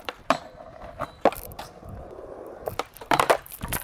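Skateboards rolling on concrete, with a series of sharp clacks and knocks of boards hitting the ground and the flat bar, about one a second. The loudest cluster comes about three and a half seconds in.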